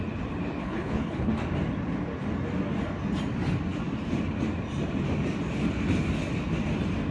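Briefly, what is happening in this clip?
R160B subway car heard from inside, running along the track: a steady, loud rumble of wheels on rail, with irregular clicks from rail joints.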